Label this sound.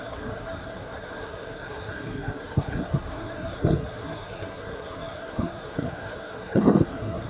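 engine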